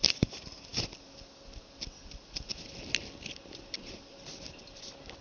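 Irregular light clicks and taps, several a second, over a faint steady hum.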